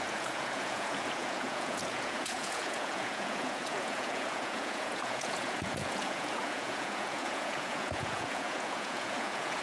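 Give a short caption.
Shallow river flowing steadily.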